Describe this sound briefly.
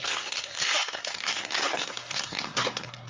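Silver foil wrapper of a trading-card pack crinkling and tearing as it is pulled open by hand.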